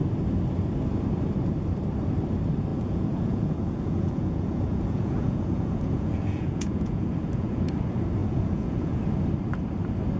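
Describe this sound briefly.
Steady low cabin roar inside a Boeing 777-300ER on approach with flaps extended: airflow over the fuselage and wing and the GE90 engines, heard from a window seat over the wing.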